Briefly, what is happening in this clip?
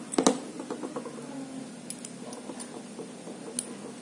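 Small steel parts of a hole saw kit (arbor, pilot drill bit, Allen key) clicking and clinking as they are handled and fitted together. A handful of sharp metallic clinks are spread out.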